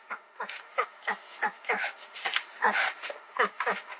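An animal calling in a rapid series of short yelping calls, about three a second, each sliding down in pitch.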